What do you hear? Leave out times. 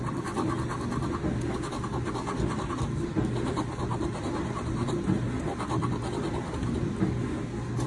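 A coin scraping the latex coating off a paper scratch-off lottery ticket in rapid back-and-forth strokes, a continuous rough scratching.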